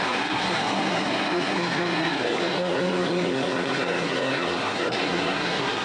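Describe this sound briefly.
Walk-behind power lawn mower running steadily while being pushed across a lawn.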